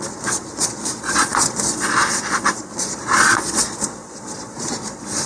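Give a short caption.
Flat nylon shock cord being folded and bunched by gloved hands: irregular rustling and scraping of the webbing rubbing against itself and the gloves.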